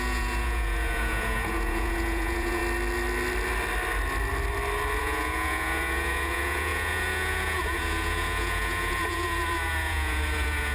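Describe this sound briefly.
Sylva Phoenix sports racing car's engine heard from the cockpit at racing speed: it climbs in pitch through the gears and drops sharply on gear changes and braking, over and over. A steady low rumble of wind on the microphone runs underneath.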